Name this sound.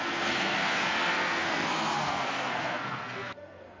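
race car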